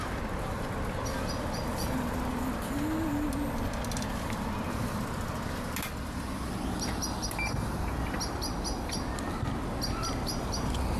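Steady low rumble of wind and tyres while riding a bicycle, with a bird chirping in short quick runs of three or four high notes every second or two. There is a single sharp click about six seconds in.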